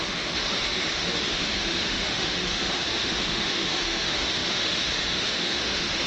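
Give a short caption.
Two Shay geared steam locomotives working a train up a grade, heard from an open passenger car.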